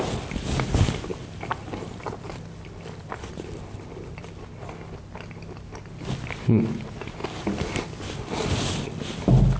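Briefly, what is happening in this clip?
Close-up chewing of a mouthful of panforte, a dense cake studded with whole toasted almonds.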